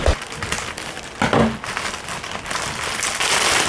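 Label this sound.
plastic bag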